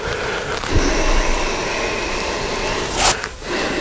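Handling noises as a walleye is let go and a rod taken up: a dull thump about a second in, followed by a low rumble, and a short sharp rustle a little after three seconds.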